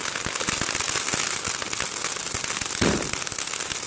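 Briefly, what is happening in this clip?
Fireworks finale: many fountains and crackling effects going off at once in a dense, unbroken crackle.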